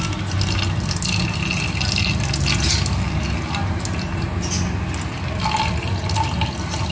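Liquid trickling and dripping through a plastic tea strainer into a glass jar as it is poured from a steel tumbler, with many small irregular drips over a steady low hum.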